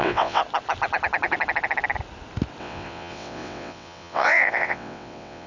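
Red grouse calling: a fast rattling run of guttural clucks lasting about two seconds, then, near four and a half seconds in, a shorter loud call ending in a few quick clucks. This is the red grouse's territorial call.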